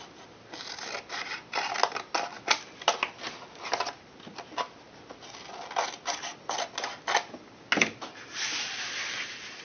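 Scissors snipping through thin book-page paper in a run of short, irregular cuts, trimming the paper's corners. Near the end comes a second or two of steady paper rubbing and rustling.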